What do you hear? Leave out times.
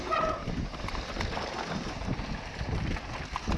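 Mountain bike clattering and rattling over a rough downhill trail: many quick knocks from the bike and tyres on dirt and stones over a constant low rumble.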